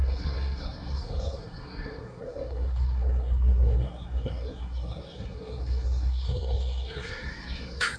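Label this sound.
bird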